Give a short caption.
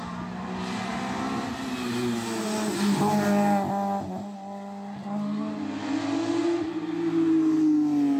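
Several rally cars coming through bends one after another, their engines revving up and down with gear changes and braking.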